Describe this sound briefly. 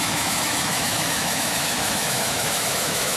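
2-8-0 Consolidation steam locomotive No. 734 approaching, its sound growing steadily louder.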